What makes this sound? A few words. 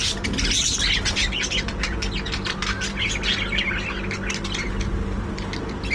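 budgie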